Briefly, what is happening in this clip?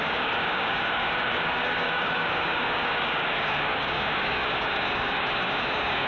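A small JJRC H8C quadcopter's motors and propellers, heard through its own onboard camera: a loud, steady whir with a faint wavering whine.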